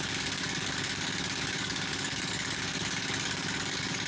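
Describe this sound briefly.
Engines of a small portable water-well drilling rig and its mud pump running steadily under load while drilling, with an even, fast firing pulse.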